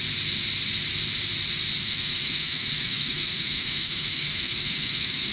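TIG welding arc on aluminum, run on direct current electrode negative with straight argon: a steady, even hiss with a faint low hum underneath. On electrode negative the arc cannot break through aluminum's oxide film, so the weld goes in like welding in a bowl of mud.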